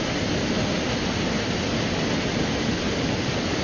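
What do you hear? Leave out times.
Steady rush of river water pouring over rocks in shallow rapids.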